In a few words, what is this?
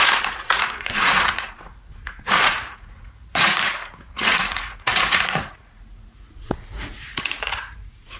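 beans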